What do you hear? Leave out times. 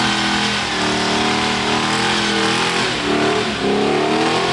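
Early-1970s Pontiac muscle car doing a burnout: the engine is held at high revs with the rear tyres spinning.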